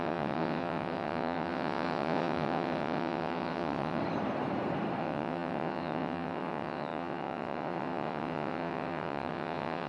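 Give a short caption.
Steady wash of ocean surf, slowly swelling and easing, with a few faint short high chirps over it.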